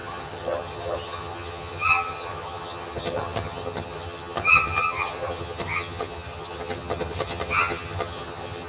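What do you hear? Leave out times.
Outdoor evening insect chorus.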